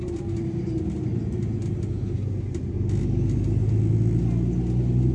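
Diesel bus engine and exhaust running under way, heard from inside the passenger cabin, with a low drone that grows louder about three seconds in as the bus pulls harder. The exhaust is loud.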